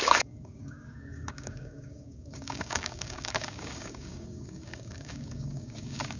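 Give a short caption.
Dried mud shapes crumbled by hand into a tub of water: crackly crunching as the lumps break, with crumbs and powder pattering and pouring into the water. It comes in bouts, with two short lulls.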